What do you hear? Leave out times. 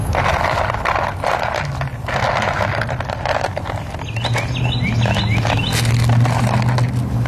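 Small plastic bags of craft beads rustling and crinkling as they are opened and picked through, with small clicks.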